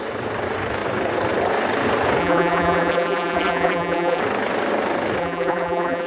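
Coastguard search-and-rescue helicopter close overhead, its rotors and engines making a dense, steady rushing noise. The noise grows louder over the first couple of seconds as the helicopter comes in, then holds.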